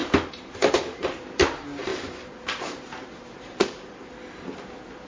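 Gear being taken out of a pack and handled: a run of knocks and clatters as items are picked up and set down, with single louder knocks about one and a half seconds in and near four seconds, then quieter rustling.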